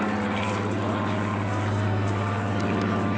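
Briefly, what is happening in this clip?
Rolls-Royce Griffon V12 piston engine of a Spitfire Mk XIX in flight, a steady propeller drone that shifts slightly in pitch as the aircraft banks and climbs away.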